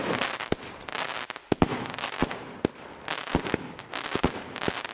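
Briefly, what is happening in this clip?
El Gato Terremoto 36s fireworks cake, a 50-shot battery of 20 mm tubes, firing shot after shot.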